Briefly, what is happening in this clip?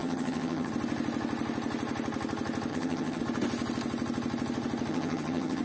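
Engine of a hydraulic wood splitter's power unit running steadily, driving the hydraulic pump, with a few faint knocks now and then.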